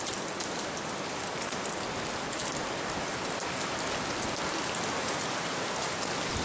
Guilhemot, Gabre, France - Rain in forest
Rain in forest with some wind, some drops on the van, Zoom H6
March 2018